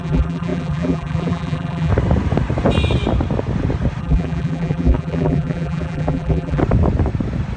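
Motorcycle-drawn tuk-tuk under way: the motorcycle's engine running with steady low rumble, mixed with road and wind noise and many short uneven knocks. A brief high-pitched tone sounds about two and a half seconds in.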